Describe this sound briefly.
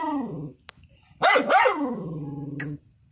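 A young dog barking repeatedly at a garden snake, about seven sharp barks that drop in pitch.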